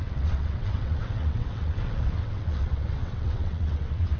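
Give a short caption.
Double-stack intermodal container cars rolling past on the track: a steady low rumble of steel wheels on rail.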